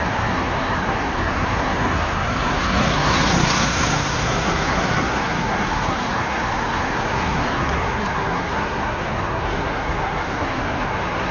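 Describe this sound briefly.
City street traffic: a steady rush of cars passing.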